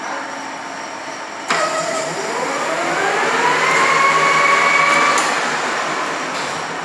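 Centre lathe started with a sharp click a little under one and a half seconds in. The spindle and four-jaw chuck spin up with a rising whine that levels off, then fades away, over a steady workshop machine hum.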